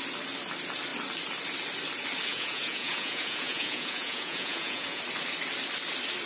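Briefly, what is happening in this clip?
Green chillies, cumin and coriander seeds sizzling steadily in hot oil in a steel kadhai, a constant frying hiss.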